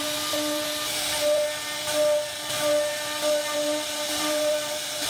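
A CNC router spindle runs with a steady high whine while its carving bit cuts a relief pattern into a wooden panel. The sound swells and fades in a regular rhythm, roughly three times every two seconds, as the bit works through the wood.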